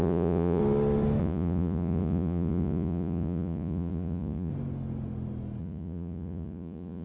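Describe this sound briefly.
Aprilia Tuono 660 parallel-twin engine running under way.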